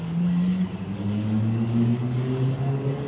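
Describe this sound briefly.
Steady low mechanical hum, like an engine running, made of several held low tones whose pitch drifts slowly.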